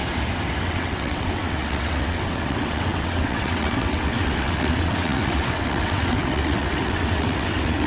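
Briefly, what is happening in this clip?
Freight train of open goods wagons rolling past: a loud, steady rumble of steel wheels on rail, with clickety-clack over the rail joints.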